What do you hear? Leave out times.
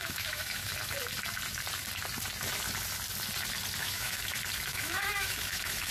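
Food frying in hot oil in an iron karahi (wok) over a wood fire.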